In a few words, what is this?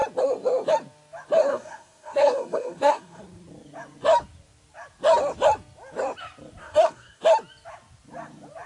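dog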